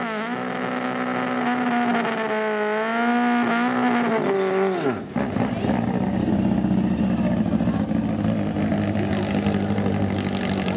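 VW Beetle drag car's engine revving hard: the pitch climbs steeply and is then held high, wavering, for several seconds. About five seconds in it cuts to the engine running steadily at much lower revs, with a brief blip near the end.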